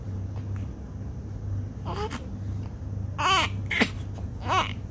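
Newborn baby crying: a handful of short, wavering cries starting about two seconds in, the last one coming just before a longer wail begins.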